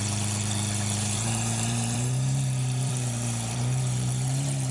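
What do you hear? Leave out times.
Lamborghini Aventador's V12 with an IPE Innotech exhaust idling and being revved.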